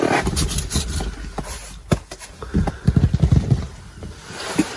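Handling noise inside a fabric ice fishing tent: clothing and tent fabric rustling, with a few light knocks and a run of low thumps about three seconds in.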